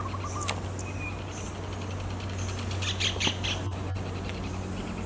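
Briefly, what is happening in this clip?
A kingfisher calling.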